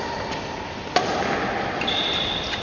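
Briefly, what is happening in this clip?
Badminton rackets striking a shuttlecock in a doubles rally: three sharp hits.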